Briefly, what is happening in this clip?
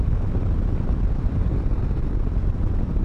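Harley-Davidson Street Bob's Milwaukee-Eight 114 V-twin engine running steadily at cruising speed, mixed with wind and road noise.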